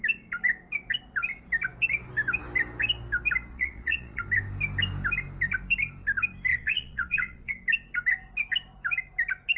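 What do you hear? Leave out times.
Yellow-vented bulbul (trucukan) singing non-stop.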